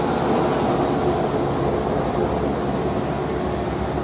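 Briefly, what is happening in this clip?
Diesel engine of a loaded Hino dump truck running hard under load, a steady rumble mixed with passing road traffic.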